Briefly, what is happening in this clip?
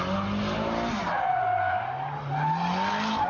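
Drift car's engine revving hard as it slides past.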